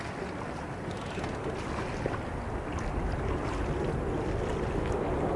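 Wind blowing on the microphone over lapping river water, with faint splashes from a hooked blue catfish thrashing at the surface beside the boat.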